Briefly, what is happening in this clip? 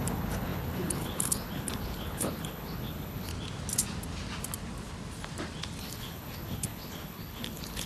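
A small stone pressing and scraping on a concrete floor as it crushes blood-filled ticks: faint, scattered small clicks, with a few sharper ones.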